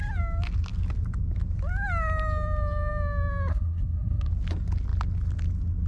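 Stray domestic cat meowing: a short meow, then about a second later a long drawn-out meow of nearly two seconds that rises and then slowly sinks. A steady low rumble runs underneath.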